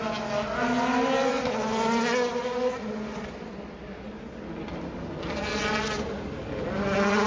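World Rally Car engine revving hard as the car accelerates. Its pitch climbs for a couple of seconds and drops off about three seconds in, then rises again twice, loudest near the end.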